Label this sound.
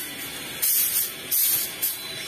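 floor scraping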